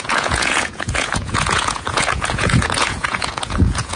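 A plastic pet glove-wipe pouch crinkling and crackling irregularly as it is kneaded by hand, working the cleansing solution into the dry glove inside.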